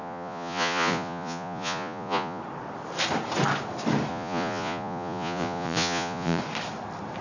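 Irregular thumps and scuffs of a person stepping, turning and lunging through a sword routine, about a dozen in all, the loudest around three and a half seconds in and again near the end.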